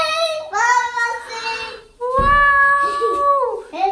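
A young child singing in a high voice, three long drawn-out phrases, the last note held about a second and a half before sliding down.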